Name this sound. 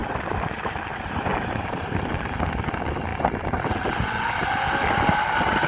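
car engine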